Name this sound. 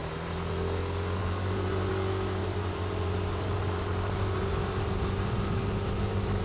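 vehicle engine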